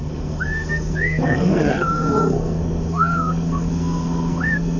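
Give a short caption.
A person whistling a tune of short, gliding notes and longer held ones. Under it runs the steady hum of the car's engine and road noise inside the cabin, with a few brief thumps.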